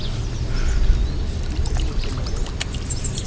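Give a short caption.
Water trickling and splashing around a small snook as it is landed from the river.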